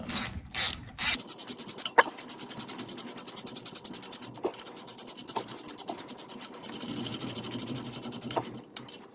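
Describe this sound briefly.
Small hand ratchet running nuts down long studs on an oil pump cover.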